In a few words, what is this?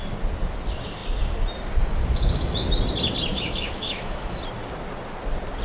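songbird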